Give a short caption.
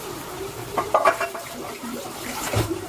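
Marinated chicken sizzling in hot ghee in a kadai.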